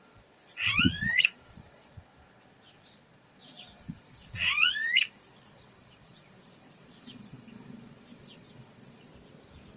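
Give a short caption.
Smooth-billed ani calling.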